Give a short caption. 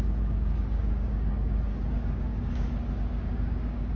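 Steady low rumble and hum of the cruise ship Star Legend's engines as she moves past close by.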